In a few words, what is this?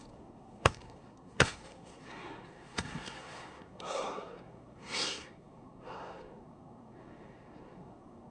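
breathing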